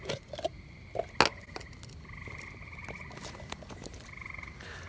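Frogs trilling in repeated pulsed calls, each about a second long. Sharp clicks and knocks of the headlight being handled come in between, the loudest about one and a half seconds in.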